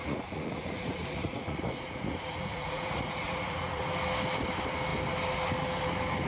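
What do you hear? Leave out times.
Airbus A380 airliner's four jet engines during a display pass, a steady rushing noise with a steady whine through it. It grows gradually louder as the aircraft comes nearer and overhead.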